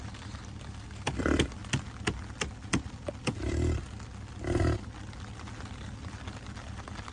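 American bison grunting: three short, deep grunts about one and a half, three and a half and four and a half seconds in, with scattered light taps around them.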